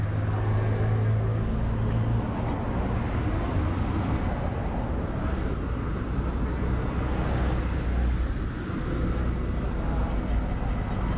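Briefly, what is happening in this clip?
Busy city street traffic.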